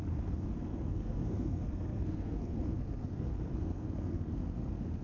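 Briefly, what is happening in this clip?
Steady cabin rumble of a Boeing 737-800 airliner from its engines and the air around it, even and unbroken.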